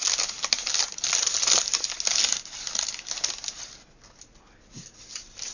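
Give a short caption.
A tiny gift wrapper being crinkled and pulled off by hand as a miniature toy is unwrapped. The rustling is dense and continuous.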